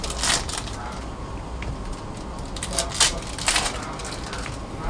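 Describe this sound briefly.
Foil wrappers of Donruss football card packs being torn open and crinkled by hand: faint scattered rips and crinkles, a few louder than the rest.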